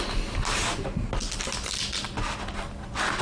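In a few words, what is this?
cardboard box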